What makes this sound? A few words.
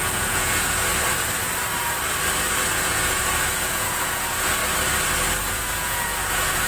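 sawmill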